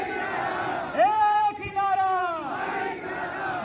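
A call-and-response slogan chant: a man shouts a slogan through a microphone and loudspeakers, and the crowd shouts back in between. One long amplified shout comes about a second in, the crowd answers, and the next shout starts near the end.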